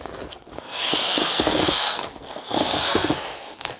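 Air hissing out of an Intex Explorer K2 inflatable kayak seat cushion through its armband-style push valve as the cushion is pressed flat, in two bursts of about a second each.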